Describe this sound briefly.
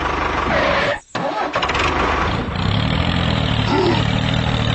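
Tractor engine sound running steadily.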